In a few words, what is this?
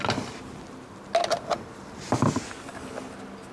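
screwdriver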